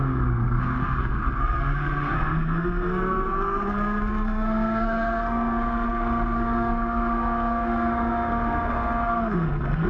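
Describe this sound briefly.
Racing kart's single-cylinder two-stroke engine heard onboard at race pace. Its pitch drops sharply each time the kart brakes into a corner and climbs smoothly back up out of it.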